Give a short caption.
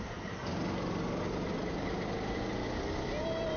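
Go-kart running at speed around a track, heard from on board: its motor is loud and steady throughout.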